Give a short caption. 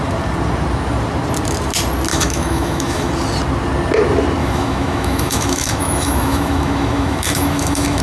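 Snow pea pods being snapped and stringed by hand.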